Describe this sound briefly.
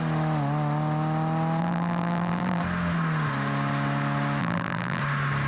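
Toyota GR86's 2.4-litre FA24 flat-four through a GR Performance dual exhaust, heard at the tailpipe under acceleration on the highway.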